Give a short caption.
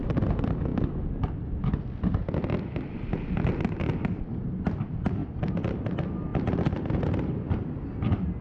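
Aerial fireworks display: a rapid, continuous run of sharp bangs and crackling shell bursts over a steady low rumble.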